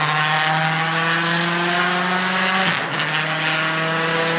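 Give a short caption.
Turbocharged 1.6-litre four-cylinder engine of a Volvo S60 Polestar TC1 touring car accelerating hard.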